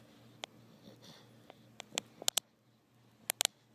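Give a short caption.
Sleeping bulldog snoring softly through its nose, with slow swelling breaths and clusters of sharp clicks and crackles.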